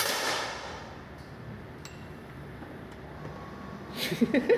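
A 10-metre air pistol fires a single shot just after the start: a sharp pop whose echo trails off over about a second. A man's voice comes in near the end.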